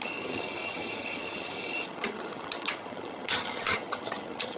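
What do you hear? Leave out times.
A Brother P-touch handheld label maker is keyed with clicking taps.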